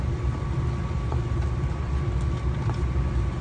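Steady low rumbling hum with a faint high steady tone running through it, and two faint clicks.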